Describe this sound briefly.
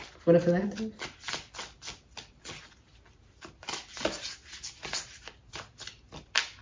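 Cosmic Insights oracle cards being shuffled by hand: a steady run of quick papery slaps and slides as the cards are cut and pushed through the deck.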